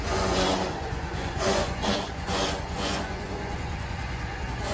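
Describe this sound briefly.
Riding lawn mower's engine running steadily as the mower is driven slowly, with a few louder surges along the way.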